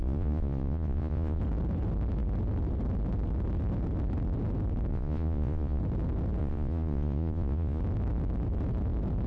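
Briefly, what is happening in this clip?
Loud, steady cabin noise inside a Ryanair Boeing 737 on approach to land: the jet engines and the air rushing past the airframe make an even, deep rumble.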